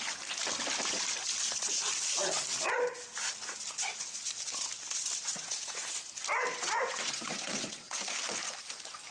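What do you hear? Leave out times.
Puppies barking.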